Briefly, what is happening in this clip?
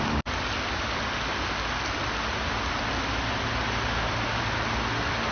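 Steady rush of running water.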